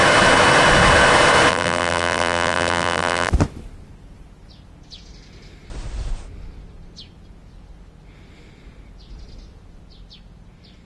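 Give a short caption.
Vacuum cleaner switched on.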